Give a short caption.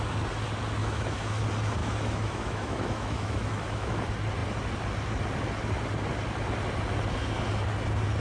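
Motorcycle riding at highway speed: a steady low engine drone under a wash of wind and road noise, with surrounding traffic.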